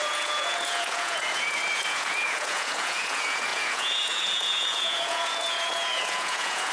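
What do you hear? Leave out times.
Concert audience applauding steadily, with long held cheers and whistles ringing out over the clapping.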